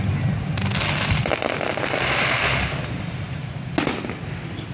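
Aerial fireworks bursting: a dense run of crackling pops from about one to three seconds in, then a single sharp bang about four seconds in.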